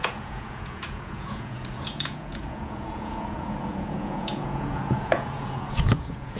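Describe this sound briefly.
Hand ratchet clicking in short, separate metallic clicks as the timing-belt cover bolts on a Honda D16 engine are snugged down by hand.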